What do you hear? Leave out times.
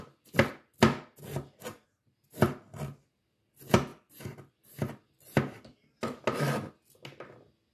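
Kitchen knife chopping green bell pepper on a cutting board.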